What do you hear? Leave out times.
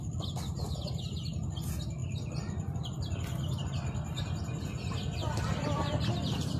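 Chickens clucking, with chicks peeping in many short high notes throughout.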